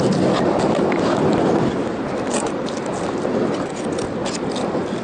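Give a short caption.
Knife scraping and slicing through a brassy chub (isuzumi) on a plastic cutting board as the fish is filleted.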